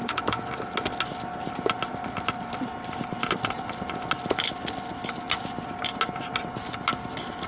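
Irregular sharp clicks and snaps from handling the legs of a Unitree Go2 robot dog while its leg protectors are taken off, over a faint steady hum.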